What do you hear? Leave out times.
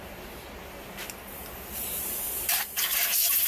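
Small power tool spinning a wire brush against the outboard lower unit's water pump base around the drive shaft, scrubbing the mating surface clean.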